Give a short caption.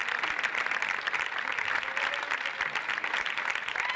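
Concert audience applauding steadily, a dense patter of many hands clapping.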